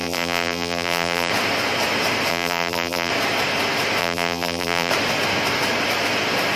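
A steady, even hiss and rumble of kitchen background noise, with faint taps of a knife cutting onion on a cutting board.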